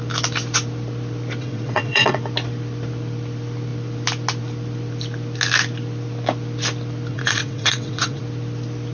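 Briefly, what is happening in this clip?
Cooked crab being eaten by hand: scattered sharp cracks and clicks of shell breaking.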